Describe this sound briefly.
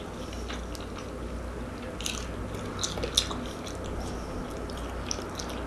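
Close-miked chewing of a White Castle slider: wet mouth clicks and smacks scattered throughout, over a steady low hum.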